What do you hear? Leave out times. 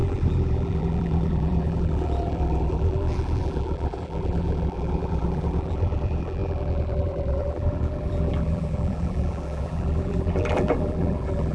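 Diesel engine of an IHI crawler excavator running steadily under load while it scoops and dumps sand into a tractor trolley, with a few sharp knocks.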